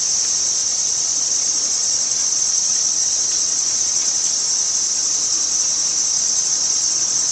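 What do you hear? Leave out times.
Crickets trilling in a steady, continuous high-pitched chorus.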